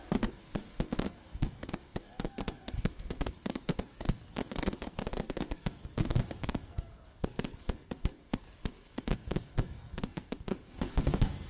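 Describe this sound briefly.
Fireworks display.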